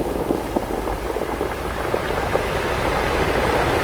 花蓮市, Taiwan - Waves
Waves sound
Zoom H2n MS+XY +Spatial Audio
Hualian City, 花蓮北濱外環道, 14 December 2016